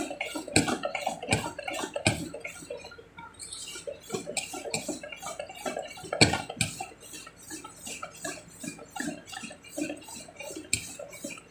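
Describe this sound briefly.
Wire whisk beating thick batter in a stainless steel bowl.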